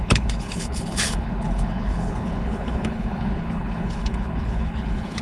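A small packet of grated Romano cheese being opened: a sharp click, then a short papery rip about a second in, followed by a few faint rustles as the cheese is shaken out. Under it runs the steady low hum of the car cabin.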